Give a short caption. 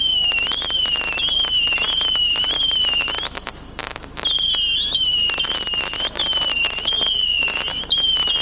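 Marvel Fireworks Mini Missiles 225-shot missile cake firing: a near-continuous stream of whistling missiles, a high whistle wavering up and down in pitch over rapid crackling pops.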